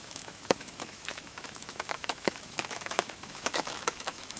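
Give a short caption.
Small campfire of kindling crackling, with irregular sharp snaps and pops, the fire just catching after being nearly smothered.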